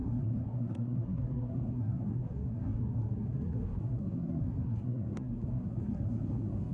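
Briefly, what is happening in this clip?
Cabin noise inside a Rolls-Royce Trent XWB-powered Airbus A350 rolling along the runway after touchdown: a steady low rumble from the engines and the wheels on the runway.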